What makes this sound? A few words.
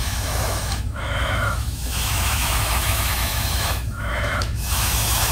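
blowing through straw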